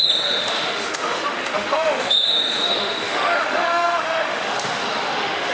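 Two short, shrill referee's whistle blasts about two seconds apart, over spectators and coaches shouting in an echoing gym.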